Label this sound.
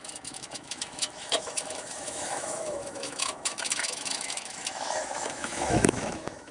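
power tool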